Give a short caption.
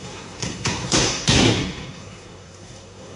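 Aikido partners taking breakfalls onto tatami mats.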